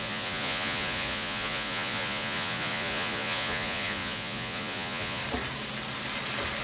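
Onions with garlic and ginger paste sizzling steadily in hot oil in a frying pan, stirred around with a silicone spatula.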